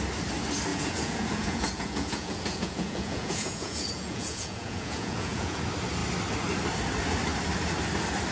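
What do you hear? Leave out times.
Freight autorack cars rolling past close by: a loud, steady rumble of steel wheels on rail with clatter over the rail joints. A few times high wheel squeal cuts in briefly.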